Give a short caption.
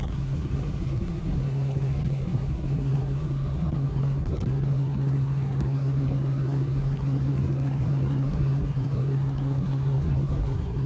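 Helicopter engine and rotor noise inside the cabin in steady flight. A strong low hum holds one pitch throughout over an even rush of noise.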